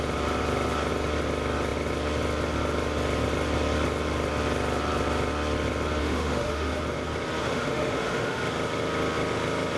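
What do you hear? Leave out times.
A few knocks of handling.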